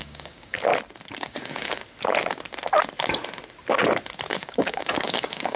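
A person gulping a drink down from a glass bottle: about six swallows, roughly one a second.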